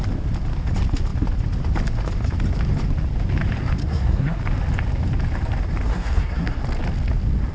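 Norco Aurum downhill mountain bike descending rough trail at speed: a heavy rumble of wind on the microphone and tyres on dirt, with a constant irregular clatter of chain, frame and wheels hitting rocks and roots. The sound starts abruptly.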